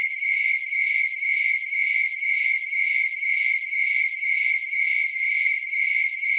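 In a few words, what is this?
cricket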